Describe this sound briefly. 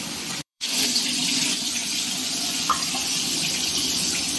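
Potatoes and stingray pieces frying in hot oil in a kadai: a steady sizzle, broken by five brief dropouts.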